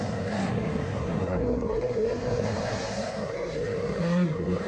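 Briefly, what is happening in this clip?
Brushless motors and propellers of a 5-inch FPV freestyle quadcopter (iFlight Nazgul Evoque F5), heard from its onboard camera, whining with a pitch that rises and falls as the throttle changes.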